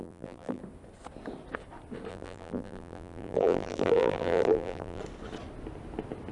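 Paper pages of a magazine calendar being handled and turned: faint scattered rustles and clicks, with a louder crinkling rustle lasting about a second near the middle.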